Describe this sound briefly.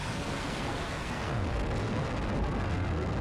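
Loud, overloaded rush of wind and motor noise picked up by a camera mounted on the fuselage of a control-line model airplane in flight.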